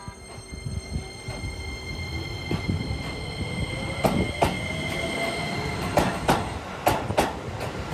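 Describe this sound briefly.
Keisei 3000-series electric train pulling away.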